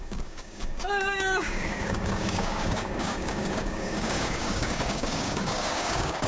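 Steady rushing noise with a low rumble inside a truck's cab, starting about one and a half seconds in after a short vocal sound.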